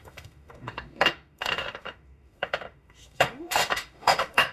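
Boiled small potatoes tipped from a glass bowl into a glass baking dish, knocking and clinking against the glass and each other in a string of irregular knocks that come thicker in the second half.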